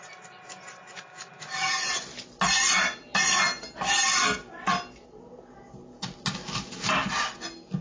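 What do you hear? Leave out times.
Chef's knife cutting a red onion on a bamboo cutting board.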